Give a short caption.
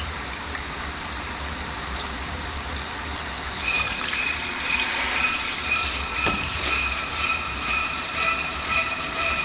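Shower spray running steadily in a bathtub.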